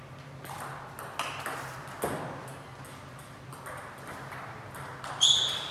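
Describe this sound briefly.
Table tennis ball clicking off bats and the table during rallies, in a reverberant sports hall. A few short high squeaks, most likely shoes on the sports floor.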